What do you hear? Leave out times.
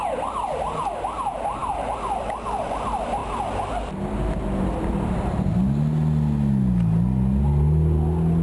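Vehicle engines and traffic, broken by a few abrupt cuts.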